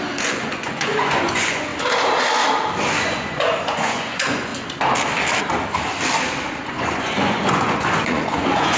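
Assembly-line clatter in a large hall: irregular knocks and clicks of small plastic-and-metal fan-motor parts being handled, with a few short whirs of electric screwdrivers.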